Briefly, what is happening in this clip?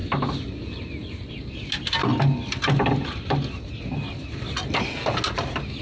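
Scattered metallic clicks, clinks and knocks of hand tools and bolts as a diesel fuel injection pump is fitted and bolted back onto the engine.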